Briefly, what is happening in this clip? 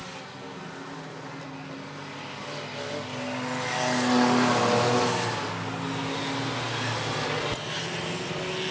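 A pack of enduro stock cars running laps on a short oval, many engines droning together.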